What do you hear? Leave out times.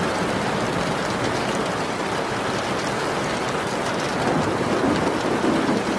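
Steady rain, with two long, low thunder rumbles.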